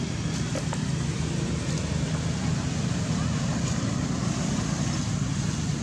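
Steady low rumbling background noise, with a few faint ticks about half a second in.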